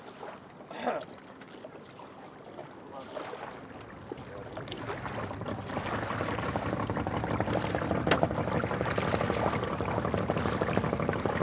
Askar, Bahreïn - Port de pêche - Askar - Bahrain
Askar - Barhain - ambiance du soir - port de pêche
المحافظة الجنوبية, البحرين, May 2021